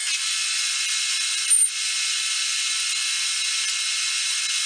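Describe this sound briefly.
Metal lathe running, turning a small steel part.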